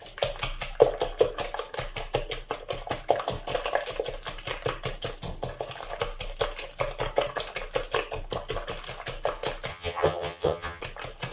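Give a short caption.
Coil whisk beating a runny egg, sugar and oil batter in a glass bowl.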